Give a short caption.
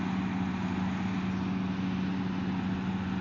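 John Deere 7750i self-propelled forage harvester chopping maize, running with a loud, steady drone together with the tractor hauling the forage wagon beside it. The sound eases slowly as the machines work away.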